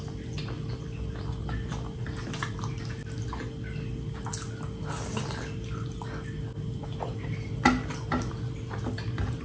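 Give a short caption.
Close-up wet eating sounds from eating with the hand.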